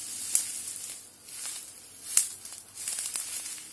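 Footsteps through dry brush and fallen leaves: rustling and crackling, with two sharp twig snaps, about a second apart and two seconds in.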